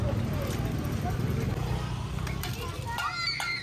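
Street ambience: people talking nearby over a steady low rumble of traffic, with a few sharp clicks and higher voices near the end.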